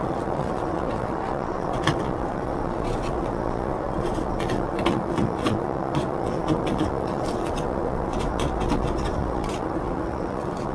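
Light scattered clicks and scrapes as steel tongs work in a sand casting mould just filled with molten silver, over a steady background hiss.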